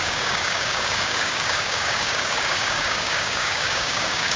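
Hot spring water running and splashing down a rock face as a steady, even stream.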